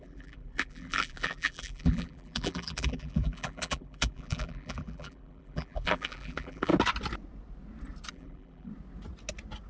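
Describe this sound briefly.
Metal clinks, knocks and scrapes as a three-jaw lathe chuck and a twist drill bit are handled and fitted on a drill press.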